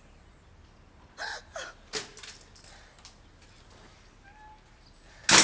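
A person gasping for breath a couple of times, a sharp click and a few faint ticks, then a single loud, sudden burst of noise shortly before the end.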